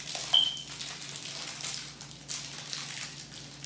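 Plastic wrapper of a pack of sliced cheese crinkling as it is pulled open by hand, in irregular crackles with a sharper one about half a second in.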